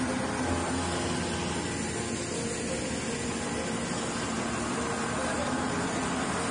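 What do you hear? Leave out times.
Paper napkin folding machine running steadily: continuous machine noise with a low hum underneath.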